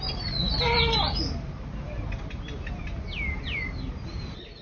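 Birds calling: a burst of chirping calls about a second in, then two quick whistled calls that each slide downward, over a low steady background rumble that drops away near the end.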